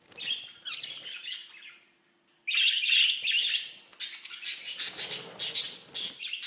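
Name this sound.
budgerigar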